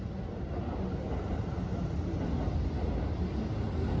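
Keihan electric commuter train running past along the platform: a steady, loud rumble of wheels and running gear on the rails.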